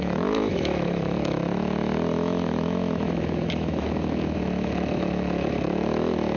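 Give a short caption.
Honda CRF250R's four-stroke single-cylinder engine running hard on board, the revs rising and falling over and over with the throttle and gear changes. A few sharp knocks are heard along the way.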